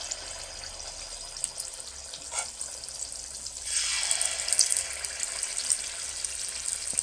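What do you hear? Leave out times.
Paniyaram batter hitting hot oil in the cups of a paniyaram pan and sizzling, in two bursts.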